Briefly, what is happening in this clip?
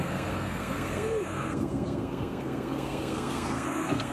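Steady hum of the airbag's inflator blower and the generator powering it, running without a break.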